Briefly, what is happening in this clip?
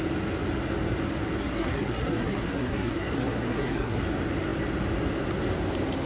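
Amtrak passenger coach running at speed, heard from inside.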